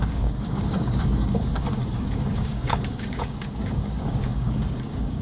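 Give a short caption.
Car interior noise while driving: a steady low rumble of engine and tyres on the road, with a few light clicks and rattles.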